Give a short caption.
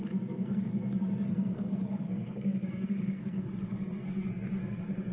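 Battery-powered toy locomotive's small electric motor whirring steadily as it pulls its wagons along wooden track, with a few light clicks from the wheels and track.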